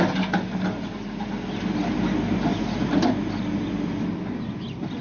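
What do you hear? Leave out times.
Hidromek 102S backhoe loader's diesel engine running while the backhoe arm digs, its note swelling louder at times as the hydraulics take load. Sharp knocks and clanks come now and then from the bucket and arm working in the soil.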